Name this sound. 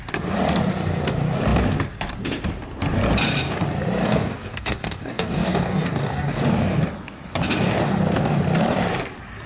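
skateboard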